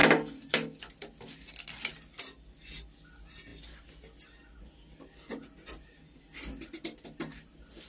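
Ceramic floor tiles, 12 by 12 inches, clinking and knocking against each other and the floor as one is picked up and set in place. The sound comes as scattered light clicks and taps in two loose clusters.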